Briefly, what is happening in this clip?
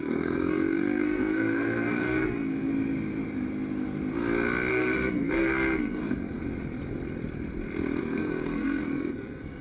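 Dirt bike engine being ridden, revving up and easing off in repeated surges, its pitch rising and falling with the throttle.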